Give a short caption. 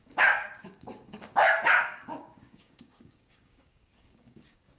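Small long-haired dachshund barking in excited play while chasing a laser-pointer dot. There is a quick run of four barks.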